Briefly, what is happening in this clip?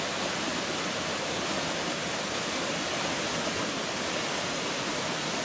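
Stream water cascading over rock ledges in small waterfalls: a steady, unbroken rush of whitewater.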